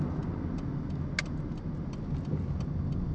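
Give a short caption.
Car driving at road speed, heard from inside the cabin: a steady engine and tyre rumble.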